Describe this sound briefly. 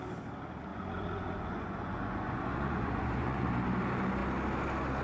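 Vintage buses' diesel engines running as the buses manoeuvre and pull away, with the engine note rising and falling as they accelerate through the gears.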